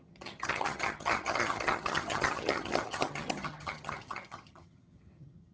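A small audience applauding. The clapping starts about half a second in and dies away about a second before the end.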